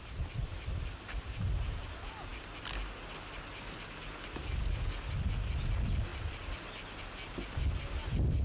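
A steady, high-pitched chorus of insects in the summer meadow, pulsing rapidly. Wind gusts rumble on the microphone and grow stronger near the end.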